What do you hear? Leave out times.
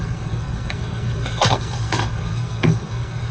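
Light clicks and taps of kitchen utensils and containers being handled, over a steady low hum.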